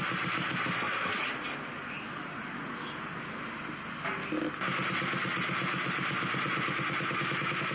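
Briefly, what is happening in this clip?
Vintage motorcycle engine running with a rapid, even exhaust beat.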